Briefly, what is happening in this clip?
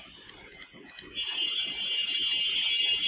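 Computer mouse clicking several times in short, sharp clicks.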